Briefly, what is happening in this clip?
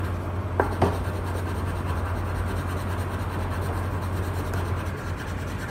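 Colored pencil shading on paper, a faint steady scratching.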